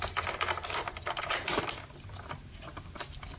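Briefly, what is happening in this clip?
Irregular clicks, taps and light clatter of bolts and hand tools as mounting bolts are threaded in and snugged up.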